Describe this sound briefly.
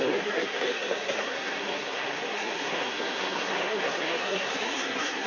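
Freight train of covered hoppers and tank cars rolling past close by.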